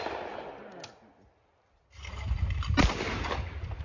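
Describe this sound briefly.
Shotgun shots at clay targets: about six sharp blasts at uneven intervals, each trailing off.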